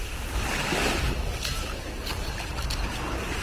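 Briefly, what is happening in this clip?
Wind buffeting the microphone over small Baltic Sea waves washing onto a sandy shore.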